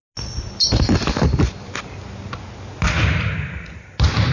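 Basketball bouncing on a gym floor: a quick run of bounces about half a second in, then single heavy bounces more than a second apart, each echoing in the large hall.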